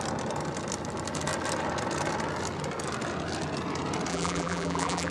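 Brazing torch burning with a steady hiss of flame over a low steady rumble.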